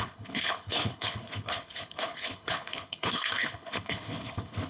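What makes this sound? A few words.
fork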